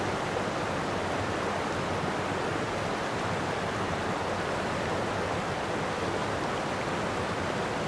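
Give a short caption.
A steady, even rushing noise like running water, with no rhythm or separate sounds in it.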